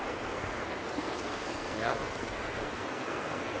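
Creek water rushing steadily over a low rocky spillway drop, an even, unbroken rush.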